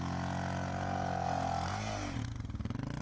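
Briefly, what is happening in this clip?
Single-cylinder dual-sport motorcycle engine held at high revs under load as it powers up a sand dune.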